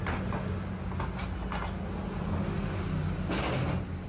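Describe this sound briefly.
Steady low machine hum with a few sharp knocks over it.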